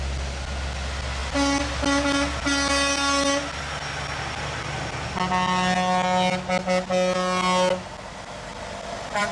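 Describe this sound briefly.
Big trucks passing in a convoy, sounding their air horns.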